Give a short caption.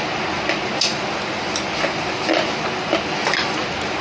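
Slate pencil being bitten and chewed: a series of sharp, irregular crunches.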